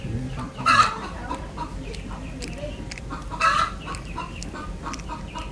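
Short animal calls: two loud calls about two and a half seconds apart, then a quick run of short repeated notes, about six a second, near the end.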